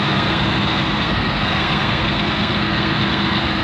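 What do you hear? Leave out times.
Heavy truck's diesel engine idling steadily.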